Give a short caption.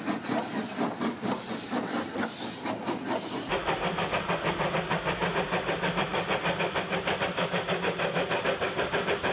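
Steam locomotives chuffing.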